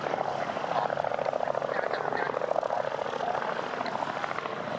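Robinson R44 helicopter in flight, its two-bladed main rotor giving a fast, steady beat over the engine.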